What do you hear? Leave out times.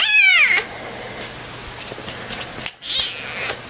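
Cats meowing.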